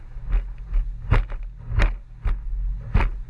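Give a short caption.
Small boat's outboard motor running at speed, heard as a steady low drone muffled by a waterproof camera housing.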